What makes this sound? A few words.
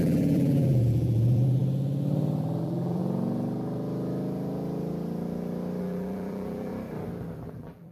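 car exhaust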